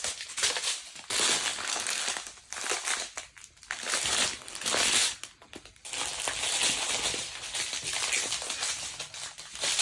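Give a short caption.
Plastic crinkling in irregular bursts as it is handled, a small zip bag of diamond-painting drills or the clear film over the canvas.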